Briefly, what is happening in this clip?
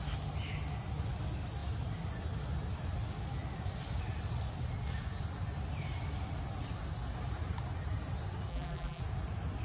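Steady high-pitched insect chorus droning without a break, over a constant low rumble.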